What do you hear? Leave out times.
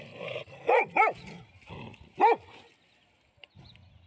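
A dog barking in quick runs of two to five barks, with a short pause after each run, over and over.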